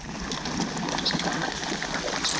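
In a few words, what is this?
goose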